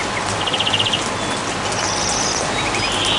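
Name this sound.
songbird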